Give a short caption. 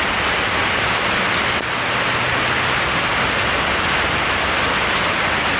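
Steady rain falling on wet ground and puddles.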